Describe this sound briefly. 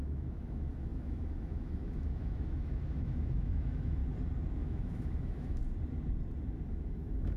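Low, steady road rumble of a car being driven, heard from inside the cabin.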